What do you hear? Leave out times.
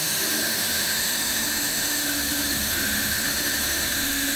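Brushed sewing-machine motor spinning a small milling spindle at full speed (about 3,000 RPM), a steady high whine, while a 1/8-inch end mill is fed by hand into a 40-thousandths-deep cut.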